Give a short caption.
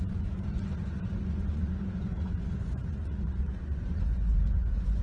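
Safari four-wheel-drive vehicle driving along a dirt track, heard from inside the cabin: a steady low engine and road rumble with occasional rattles and knocks from the body.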